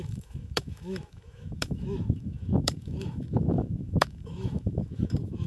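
Hatchet blade chopping into hard, dry cracked mud, with sharp strikes about once a second. Short low calls sound between the strikes.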